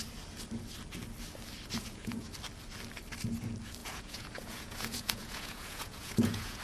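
Soft, intermittent rustling and rubbing of a paper napkin as it is rolled up tightly by hand against a sheet of paper on a table.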